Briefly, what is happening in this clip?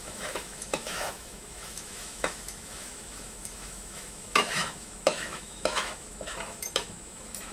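Metal spatula scraping and knocking against a non-stick kadai as noodles are stirred and tossed, in irregular clusters of strokes with pauses between, over a faint steady sizzle from the pan. A thin steady high tone sits underneath.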